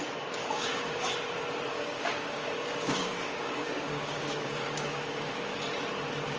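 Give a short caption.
Steady machine hum with scattered light metal clinks and knocks as tooling is handled and fitted onto a line boring bar.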